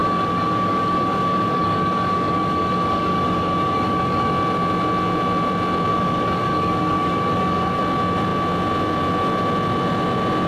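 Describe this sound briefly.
Boeing 777-200 airliner heard from inside the cabin: a steady engine and airflow drone with a strong, constant high whine over it.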